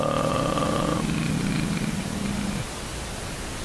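A man's drawn-out "ummm" hesitation held at a steady pitch for nearly three seconds: an open vowel that closes into a hum about a second in, then fades out.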